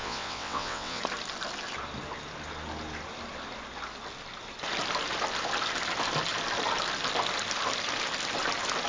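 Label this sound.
deep fryer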